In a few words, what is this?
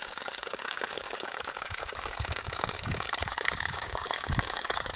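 running water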